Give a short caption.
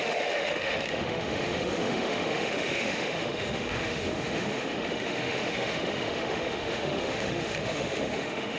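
Skis sliding and scraping over hard, icy snow on a downhill run, with wind rushing over the microphone. The scrape swells several times as the edges bite into the turns.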